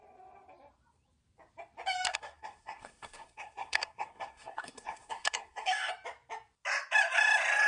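Chickens clucking in a quick run of short calls, then a rooster crowing near the end, one long call.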